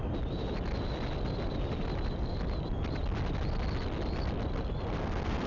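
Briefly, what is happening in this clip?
Loud, steady wind rush buffeting the microphone of a camera on a moving vehicle, with the vehicle's running noise mixed in.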